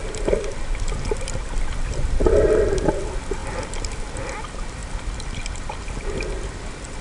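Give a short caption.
Shallow seawater sloshing and gurgling, heard muffled from just below the surface.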